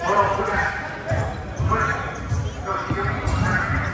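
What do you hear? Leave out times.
Basketballs bouncing on a hardwood gym floor in a steady string of short knocks during a game, with players and spectators shouting and talking at intervals, in a large gym hall.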